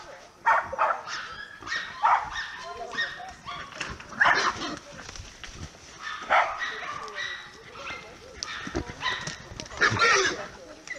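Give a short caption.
A small dog barking repeatedly. Single barks come at uneven intervals.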